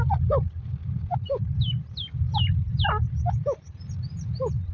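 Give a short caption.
Grey francolin (teetar) calling: many short, sharp notes, each sweeping downward in pitch, given irregularly over a steady low rumble.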